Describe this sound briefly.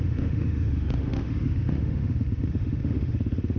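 Honda CRF250L single-cylinder dual-sport motorcycle engine running while riding.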